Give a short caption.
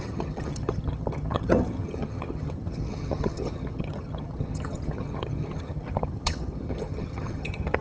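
Close-miked eating of crispy French fries: irregular biting and crunching with chewing, and a few sharper crunches along the way.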